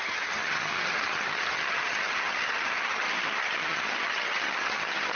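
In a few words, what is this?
audience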